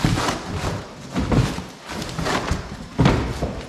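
Cardboard packaging being torn and pulled off crated parts: a series of irregular rips, rustles and thumps of cardboard, the loudest about three seconds in.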